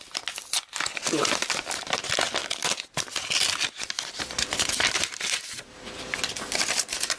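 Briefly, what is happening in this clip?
Sticky tape being peeled and a paper wrapping crinkled and torn open from around a card sleeve, in quick, irregular crackles and rips throughout.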